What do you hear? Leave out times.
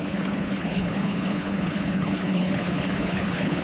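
A 500-series Shinkansen humming steadily while it stands at the platform.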